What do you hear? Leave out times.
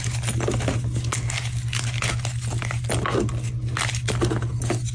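Hands crushing dry gym-chalk reforms, left to dry for months until very crunchy. Frequent sharp cracks and snaps come as the blocks break.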